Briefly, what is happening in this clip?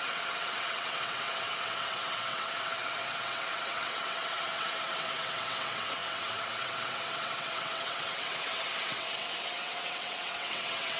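An electric power tool runs steadily with a constant high whine over a hiss of wood being worked.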